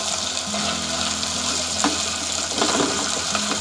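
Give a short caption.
Sliced onions frying in oil in an aluminium pot, sizzling steadily, with a steel ladle stirring and clinking against the pot.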